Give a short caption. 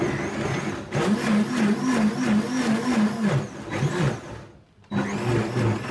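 High-speed countertop blender churning a thick load of fresh and soaked sun-dried tomatoes, running with an uneven pulsing as the contents catch before they turn liquid.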